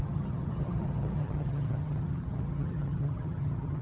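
Busy city street ambience: a steady low rumble of road traffic with passers-by talking.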